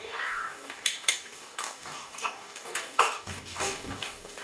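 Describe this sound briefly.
Maltese puppies eating dry kibble from a stainless steel bowl, the metal bowl clinking and clattering irregularly as they push and nose into it.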